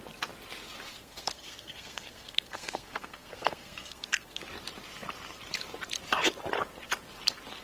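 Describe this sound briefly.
Close-miked eating sounds: irregular biting, chewing and wet smacking of sauce-glazed food, with sharper crunchy bites now and then.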